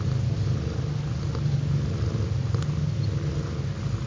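A cat purring steadily while its newborn kittens nurse.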